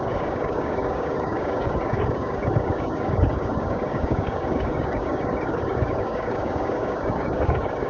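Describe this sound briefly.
Wind buffeting the microphone of a moving motorcycle, over the steady sound of its engine and tyres on the road.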